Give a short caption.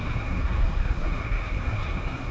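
Downhill mountain bike on a dirt trail.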